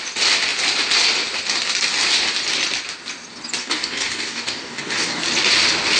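Plastic carrier bag rustling and crinkling in irregular crackles as a framed photo is pulled out of it and the empty bag is bunched up, the crackling getting denser near the end.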